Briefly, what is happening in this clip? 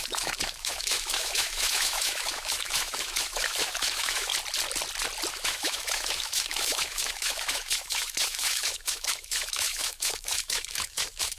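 Water splashing and sloshing in a quick, uneven run of small splashes and trickles.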